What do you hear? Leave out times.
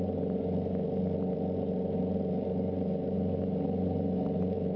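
Boat engines running steadily under way: a loud, even drone.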